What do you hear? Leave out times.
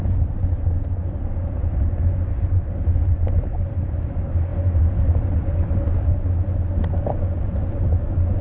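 A mountain bike rolling along, with a steady low wind rumble on the microphone over the tyre noise. There are a few sharp clicks from the bike.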